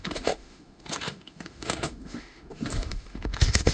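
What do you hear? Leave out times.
A hiker scrambling over rock, with boots scuffing and crunching, hands and gear scraping, and clothing and pack rustling close to a body-worn camera.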